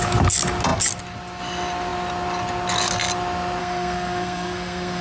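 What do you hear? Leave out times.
Long steel through-bolts being drawn out of an electric sprayer pump's housing and handled, with clinks and clicks of metal on metal.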